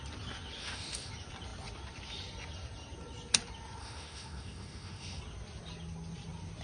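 Scissors snipping through betel leaf stalks: one sharp snip a little under three and a half seconds in and a few fainter clicks, over a low steady background noise.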